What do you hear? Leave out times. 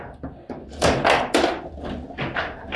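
Table football in play.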